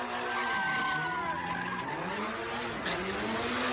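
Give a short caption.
A car spinning donuts.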